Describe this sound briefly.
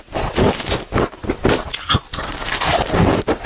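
Close-miked crunching of chunks of powdery freezer frost bitten off a handful and chewed, a fast, irregular run of crunches in clusters with short pauses between bites.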